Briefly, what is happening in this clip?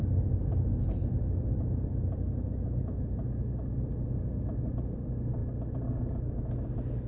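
Steady low rumble of a car's engine and tyres heard from inside the cabin as it drives slowly along a road, with a few faint clicks.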